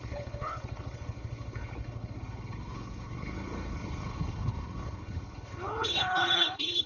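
A motorcycle engine runs with a steady low pulse on a ride along a dirt lane. Near the end a horn toots three times in quick succession, and this is the loudest sound. Children's voices are briefly heard at the start.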